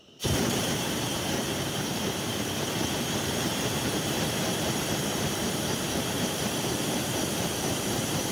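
Hot air balloon's propane burner firing: a loud, steady rushing blast that starts suddenly about half a second in and holds without a break.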